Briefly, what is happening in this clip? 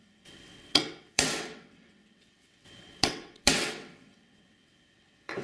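Hammer tapping a center punch into steel clamped in a vise to mark hole positions: about eight sharp metallic strikes, mostly in quick pairs, each ringing briefly.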